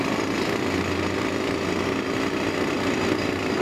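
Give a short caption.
Heavy diesel engines of a Caterpillar 385B L excavator and a tipping dump truck running steadily.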